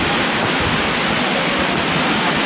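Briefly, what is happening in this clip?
Steady rushing of a waterfall, an even wash of falling water.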